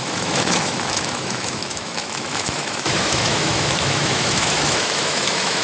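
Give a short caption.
Heavy rain pouring down: a steady hiss of falling rain with many scattered sharp drop impacts.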